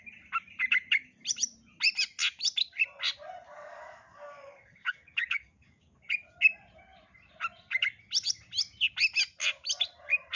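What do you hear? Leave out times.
Long-tailed shrike singing: bursts of rapid, sharp notes broken by short pauses, with a few harsher, scratchy calls in between.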